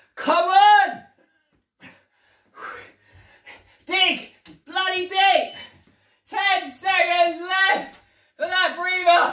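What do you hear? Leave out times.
A man's raised voice in a series of short loud shouts and exclamations during a workout.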